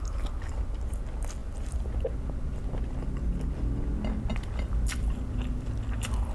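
A person biting and chewing food close to the microphone, with a few sharp crunches, over a low steady hum.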